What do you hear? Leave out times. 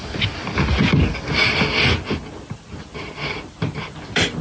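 Someone moving about under a model railway baseboard.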